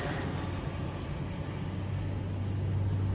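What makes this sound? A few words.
car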